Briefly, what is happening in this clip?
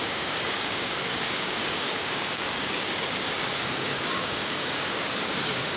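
A steady, even rushing noise with no breaks and no clear pitch.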